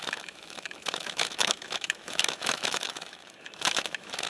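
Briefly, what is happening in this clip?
Specialized Stumpjumper mountain bike ridden over a leaf-strewn dirt trail, heard from a camera mounted on its frame: tyres crunching over leaves, gravel and roots, with constant rattling and clatter of the bike jolting over bumps.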